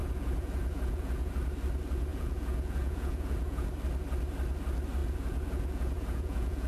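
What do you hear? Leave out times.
A tugboat's diesel engine running steadily under way, a low even throb heard on board over the churning propeller wash.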